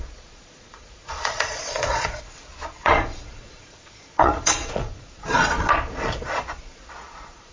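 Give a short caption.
A steel square and pencil are set down and slid across a glued-up apple-and-walnut cutting-board blank, giving scattered knocks, scrapes and rubs.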